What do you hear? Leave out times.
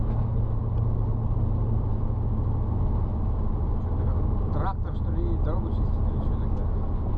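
Ural logging truck's YaMZ-238 V8 diesel running steadily while the truck drives.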